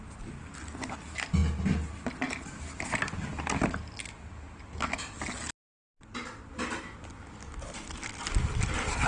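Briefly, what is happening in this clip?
Hard plastic trimmer parts and a battery pack being handled over a cardboard box: scattered clicks, knocks and crinkling of packaging.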